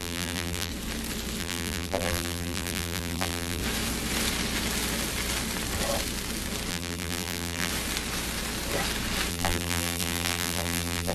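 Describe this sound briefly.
Veggie chicken patties, spinach and red onion sizzling in a frying pan, with a spatula stirring and clicking against the pan now and then.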